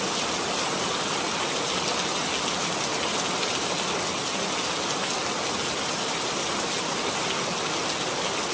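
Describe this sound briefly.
Steady rain falling, an even, unbroken hiss of many drops that holds the same level throughout.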